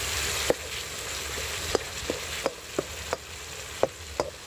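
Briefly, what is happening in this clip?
Spice masala with tomato frying in oil in a wok, sizzling steadily.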